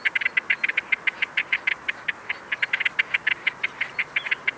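Great crested grebes calling in courtship display: a fast run of dry ticking notes, about ten a second, broken by short pauses.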